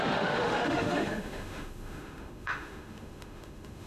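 Sitcom laugh track: a crowd laughing that dies away over the first second and a half, followed by a single short click.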